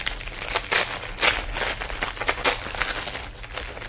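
Clear plastic bag crinkling as the model-kit sprue inside it is handled, an irregular run of crackles.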